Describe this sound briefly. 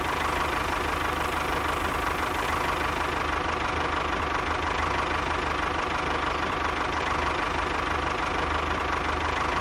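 A motor running steadily at a constant speed, a level drone with a high whine over a low hum.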